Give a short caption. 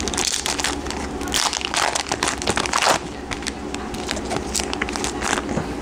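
Foil wrapper of a baseball card pack being torn open and crinkled by hand.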